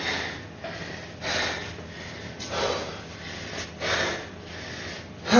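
A man breathing hard, huffing and puffing, in about four heavy breaths a little over a second apart: recovering from an all-out workout of dumbbell squats and burpees.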